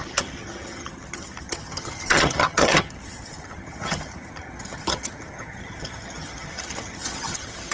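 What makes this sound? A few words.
ratchet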